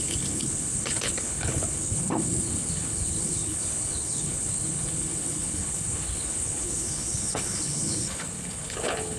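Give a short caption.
Steady high-pitched insect drone from summer insects.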